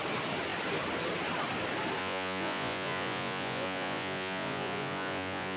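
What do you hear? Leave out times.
Waterfall cascading over rocks into a pool: a steady, even rush of falling water.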